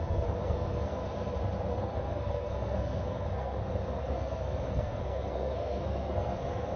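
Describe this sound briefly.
Steady road noise inside a moving vehicle on a wet road in the rain.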